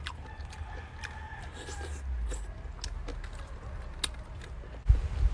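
Close-up eating sounds: chewing with scattered sharp clicks and lip smacks as fingers pick at food from a coconut-shell bowl. A low rumble comes in about four and a half seconds in.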